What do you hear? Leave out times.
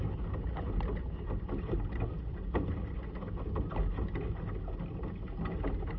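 Muffled, low wind buffeting on the camera with choppy water slapping against a small boat's hull, and a few sharper knocks.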